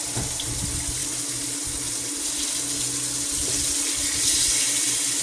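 Floured smoked milkfish (tinapang bangus) sizzling steadily in hot oil in a nonstick frying pan. The sizzle grows a little louder about four seconds in, as a piece is turned with a spatula.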